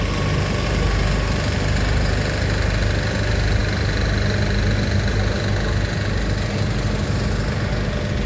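Farm tractor engine running steadily at low speed while towing a heavy parade float.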